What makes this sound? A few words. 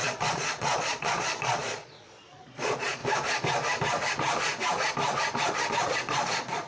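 file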